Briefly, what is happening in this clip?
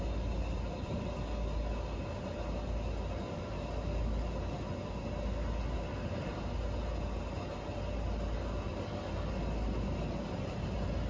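Steady drone of a boat's engine running without change, with wind rumbling on the microphone.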